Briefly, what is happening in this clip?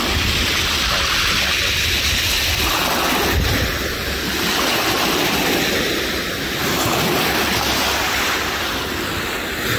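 Sea waves washing onto the shore.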